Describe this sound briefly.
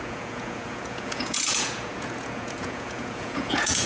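Hand ratchet clicking as a bolt is tightened.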